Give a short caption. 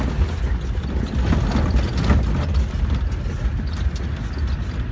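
Vehicle engine and road rumble heard inside the cabin while driving on a rough dirt road.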